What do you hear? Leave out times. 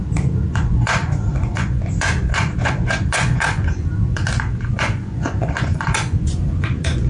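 Small screwdriver clicking and scraping against laptop screws and a metal hard-drive bracket, an irregular scatter of sharp little clicks.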